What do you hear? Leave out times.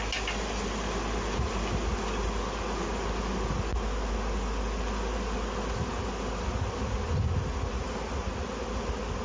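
A swarm of honeybees buzzing steadily as it hangs clustered on a tree branch.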